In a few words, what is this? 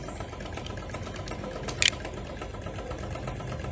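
computer clicks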